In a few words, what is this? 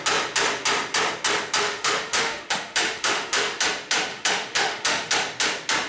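hammer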